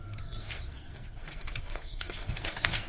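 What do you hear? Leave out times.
A rooster crowing in two long drawn-out calls with small birds chirping.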